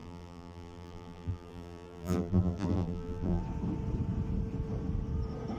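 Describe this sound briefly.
Hydraulic hay baler running with a steady machine hum.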